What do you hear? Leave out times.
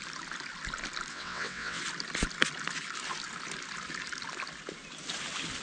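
A small stream trickling over rock.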